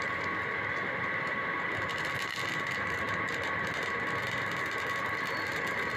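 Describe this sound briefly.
Cooking oil heating in a steel pan on the stove: a steady hiss with faint crackling and a few sharp clicks.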